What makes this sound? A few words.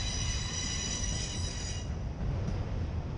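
train wheels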